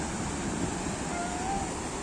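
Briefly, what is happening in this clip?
Sea surf washing onto a sandy beach: a steady, unbroken rush of waves.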